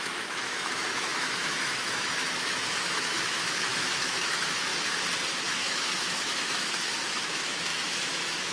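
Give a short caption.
N scale model trains running on the layout.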